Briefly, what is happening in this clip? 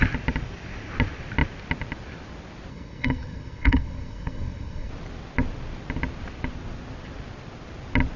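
Skis scraping and hissing over snow in long runs, broken by sharp clicks and knocks.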